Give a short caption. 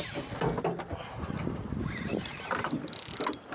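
Spinning reel being wound against a hooked fish: scattered clicks and knocks of the reel and rod handling over a light hiss of wind and water.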